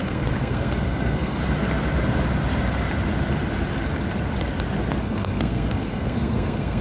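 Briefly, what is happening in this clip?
Steady rain falling on open water, with many single drops ticking sharply.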